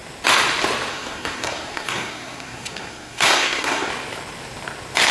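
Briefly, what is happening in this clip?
Badminton rackets striking a shuttlecock during a doubles rally: three loud, sharp hits, each with a long echo in a large hall, with fainter clicks between them.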